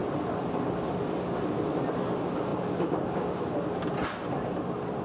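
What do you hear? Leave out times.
Running noise heard inside a JR 211-series electric train at speed.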